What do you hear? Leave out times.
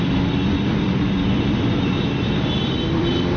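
Suzuki Intruder 250's V-twin engine running under way, its pitch rising and falling with the throttle, amid other motorcycles in a group ride.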